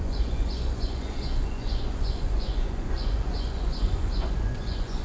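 A steady series of short, high chirps, about three a second, from a small creature, over a low steady room hum.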